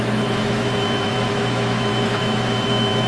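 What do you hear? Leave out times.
Room heater running: a steady hum with an airy rush.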